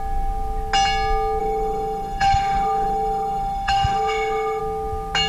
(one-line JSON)
{"date": "2008-06-13 18:53:00", "description": "midnight bells from church in Rabstejn nad Strelou, czech: kostelni zvon na Rabstejne odbiji pulnoc -----June 2008", "latitude": "50.04", "longitude": "13.29", "altitude": "469", "timezone": "Europe/Prague"}